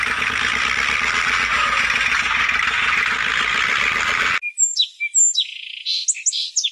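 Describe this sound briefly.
Steady engine running sound for a toy tractor.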